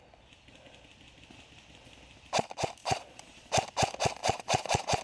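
Electric airsoft rifle (custom M4) firing in sharp cracks: four shots about two and a half seconds in, then a quick steady string of single shots at about six a second.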